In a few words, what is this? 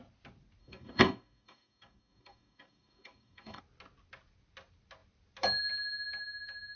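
mantel clock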